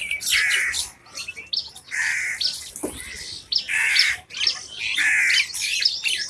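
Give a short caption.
Birds calling over and over.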